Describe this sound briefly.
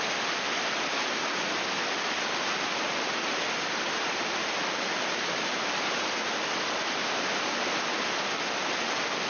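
Mountain stream rushing and splashing over rocks in small cascades: a loud, steady rush of water.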